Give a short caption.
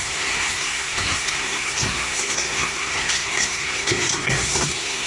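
Talangka (small crabs) frying in their own oil in a pan with a steady sizzle. A metal spoon stirs through them, clicking and scraping now and then against the shells and the pan. The crabs are cooked through and have given off their fat.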